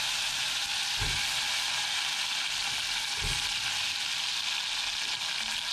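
Hot sesame oil sizzling steadily in a steel pot as stuffed brinjals fry in it, with two soft low thumps about a second and three seconds in as more brinjals are dropped in.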